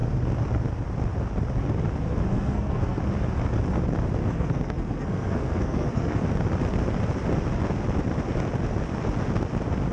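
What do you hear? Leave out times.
Lada VAZ 2107's four-cylinder engine running hard under load at racing pace, over a dense rush of tyre and gravel noise and wind on the microphone.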